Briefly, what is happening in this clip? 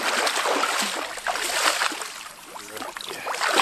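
A sturgeon thrashing at the surface while being landed.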